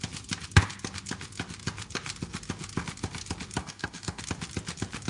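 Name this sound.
hand fan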